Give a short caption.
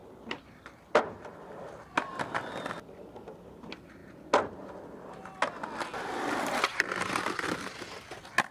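Skateboard wheels rolling over rough asphalt and paving, broken by sharp clacks of the tail popping and wheels landing, with a board grinding along ledges. Several separate skating clips follow one another.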